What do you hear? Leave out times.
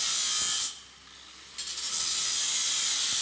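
Handheld electric angle grinder with a cut-off disc cutting through a steel pipe: a loud, high grinding hiss.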